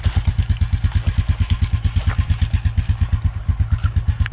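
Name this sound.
ATV engine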